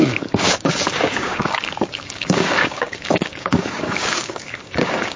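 Wet squelching and sloshing of mutton being worked by hand in its masala marinade, with irregular clicks and knocks.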